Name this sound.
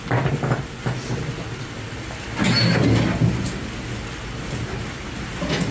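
hammering on metal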